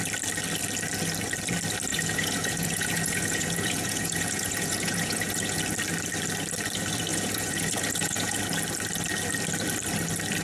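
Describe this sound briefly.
Aquarium water bubbling and trickling steadily from the tank's aeration and filter, a dense fizz of small bubbles breaking, over a faint steady pump hum.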